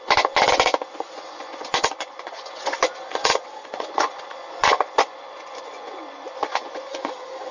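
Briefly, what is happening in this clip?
Sped-up audio of vinyl plank flooring being laid: quick, irregular sharp knocks as the planks are set down and tapped into place with a mallet, over a busy, chattering background.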